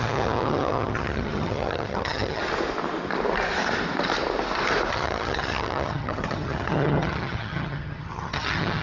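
Hockey skates scraping and carving on ice during play, with frequent sharp clacks of sticks and puck and a couple of heavier thumps later on.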